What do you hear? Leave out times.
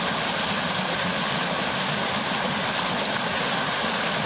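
A small forest river pouring over a submerged log in a foaming cascade: a steady, unbroken rush of falling water.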